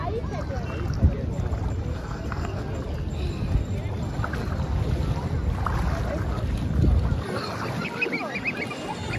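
Wind buffeting the microphone over water sloshing and splashing around people wading in shallow water, with scattered voices of bathers. The rumble of the wind drops away briefly near the end.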